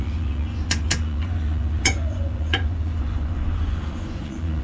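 A few sharp metallic clinks of tools and small metal parts being handled during bracket work, about four of them in the first three seconds, over a steady low hum.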